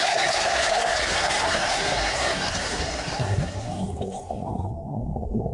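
Rushing, gurgling water. About three and a half seconds in it turns suddenly muffled and dull, as if heard from under water.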